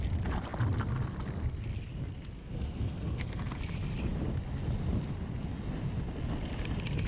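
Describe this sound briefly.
Wind buffeting a GoPro's microphone on a Radon Swoop 8.0 AL enduro mountain bike running fast downhill, with the tyres' rumble and frequent knocks and rattles of the bike over the trail.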